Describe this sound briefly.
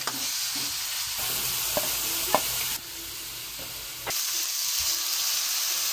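Ground pork and garlic sizzling in hot oil in a metal wok. A metal spatula stirs through them, with a few sharp clicks and scrapes against the pan.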